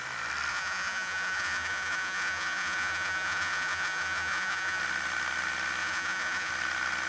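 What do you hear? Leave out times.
Challenger II ultralight's engine and propeller running steadily at power.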